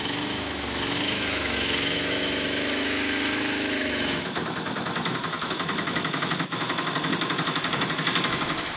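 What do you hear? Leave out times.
Recorded vehicle engine sounds laid over toy vehicles. First a steady idling engine.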